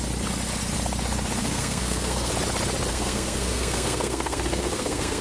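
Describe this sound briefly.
Kamov Ka-52 attack helicopter running: a steady low throb from its turbine engines and coaxial rotors.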